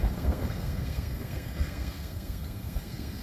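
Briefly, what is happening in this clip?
Loaded Herzog ballast hopper cars rolling past on the rails: a steady low rumble of wheels with clickety-clack.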